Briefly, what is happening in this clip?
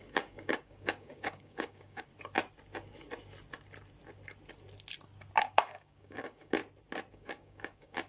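A person chewing a mouthful of edible natural chalk.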